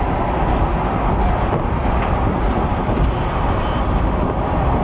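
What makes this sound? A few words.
torch, car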